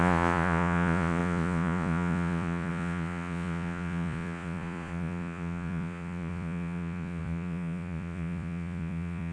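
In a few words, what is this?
vehicle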